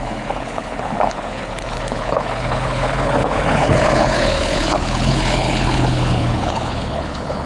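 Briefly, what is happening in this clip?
An SUV drives past on a dirt and gravel track.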